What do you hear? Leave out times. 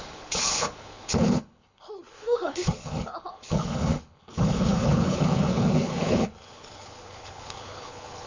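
An aerosol body-spray can gives several short hisses.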